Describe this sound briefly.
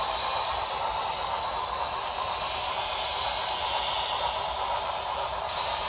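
HO scale model freight train rolling past on its track, a steady hiss-like rushing noise with no distinct clicks.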